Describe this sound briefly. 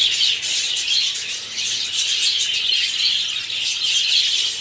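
A large flock of budgerigars chattering and chirping continuously in a dense, overlapping warble.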